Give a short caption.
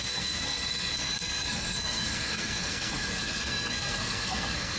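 Restored 4-6-2 Pacific steam locomotive running past with its train: a steady hiss of steam over the low rumble of the moving train, with scattered light clicks from the wheels.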